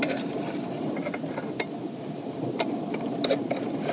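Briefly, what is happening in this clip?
Handling sounds: a cloth and a padded fabric bag rubbing and rustling, with scattered light clicks and scrapes as a hot metal mess kit's latch and lid are worked open.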